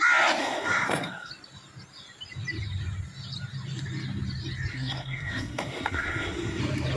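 A crow cawing near the start, faint against the open air, followed by a faint steady low hum from about two and a half seconds in.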